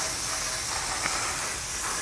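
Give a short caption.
Water spraying onto a motorcycle as it is rinsed down: a steady hiss that swells and fades as the spray moves over the bike.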